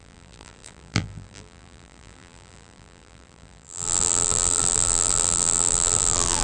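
Lego electric motors spinning propellers in a burst of about three seconds: a steady high whine over rushing air noise, which then winds down with falling pitch as the motors stop. A few small clicks come before it, the sharpest about half a second in.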